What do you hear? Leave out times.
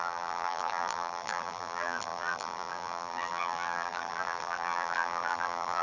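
A flock of birds calling together, many short overlapping calls forming a continuous chatter.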